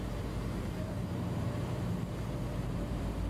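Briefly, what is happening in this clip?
Diesel engine of a John Deere 764 rubber-tracked dozer running steadily as it pushes and spreads gravel with its blade.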